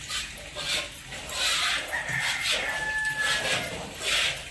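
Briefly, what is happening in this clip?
Jets of milk squirting into a small pail as a water buffalo is milked by hand.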